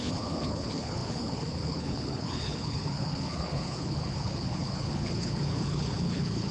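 Steady high-pitched drone of an insect chorus, with a few faint chirps and a low rumble underneath.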